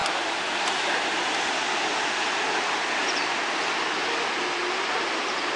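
Ocean surf washing over rocks below a cliff, a steady, even rushing hiss.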